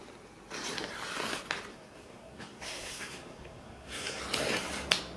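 A glossy catalogue page being cut on a katana's edge: three rustling, tearing strokes of about a second each, the last ending in a sharp snap about five seconds in.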